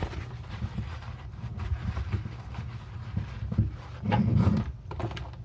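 Paper towel rustling and rubbing as an oily VW D-Jetronic MAP sensor is wiped by hand, with a few light knocks as the sensor is handled on the countertop; the rustling is loudest a little after the middle.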